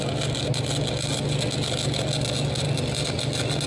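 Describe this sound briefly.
Stick welding arc crackling steadily, a continuous frying sound from the electrode burning, over a steady low hum.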